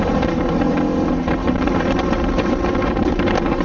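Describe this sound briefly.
Cabin sound of a 1986 Toyota MR2 MK1's mid-mounted 1.6 L 20-valve 4A-GE four-cylinder with individual throttle bodies, under way on a twisting downhill road. The engine's pitch rises and falls repeatedly as it revs up and eases off.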